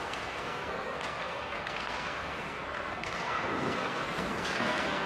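Ice hockey practice on the rink: skates carving and scraping the ice as a steady hiss, with a few scattered knocks of sticks and pucks.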